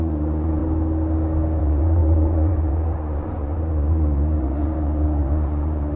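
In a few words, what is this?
machine hum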